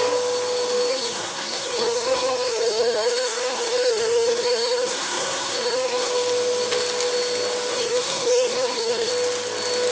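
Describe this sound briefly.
Bissell PowerForce Helix Turbo bagless upright vacuum running on low-pile carpet: a steady motor hum with a whine over the rush of airflow.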